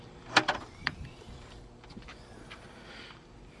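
Rear liftgate of a 2005 Dodge Magnum being unlatched and opened: a few sharp clicks and a clunk within the first second or so, the loudest a little over half a second in, then quiet.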